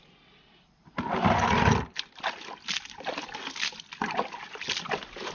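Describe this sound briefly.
Water splashing and trickling in a plastic bucket as a hand scoops it out.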